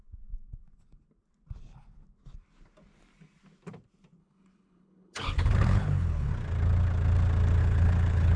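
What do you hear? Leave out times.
A few clicks and knocks.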